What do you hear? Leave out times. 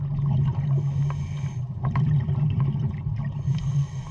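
Underwater sound of a scuba diver breathing through a regulator.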